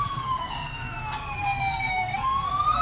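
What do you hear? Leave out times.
Police car sirens wailing.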